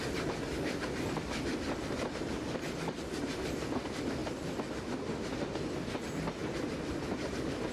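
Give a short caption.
A passenger train double-headed by steam locomotives 3237 and 5917 running at speed, heard from a carriage window.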